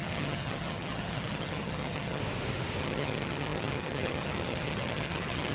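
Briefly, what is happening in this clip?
Small waterfall pouring over sandstone ledges, a steady rush of falling and splashing water.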